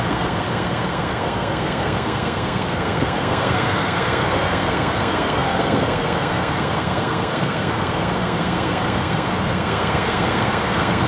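Steady low background rumble and hiss with no distinct events, like distant road traffic, and a single faint click just after the start.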